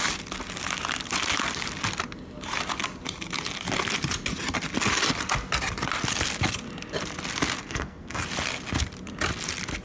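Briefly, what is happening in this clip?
Thin plastic carrier bag and aluminium foil wrapper crinkling as they are opened by hand.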